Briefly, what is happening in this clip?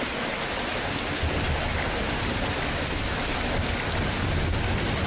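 Steady rain falling in a rainstorm, an even hiss of drops on hard surfaces.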